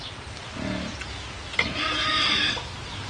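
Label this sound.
eating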